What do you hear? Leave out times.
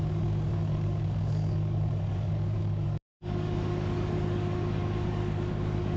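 Steady drone of a combine and the tractor pulling its grain cart, engines running under load while shelled corn is unloaded.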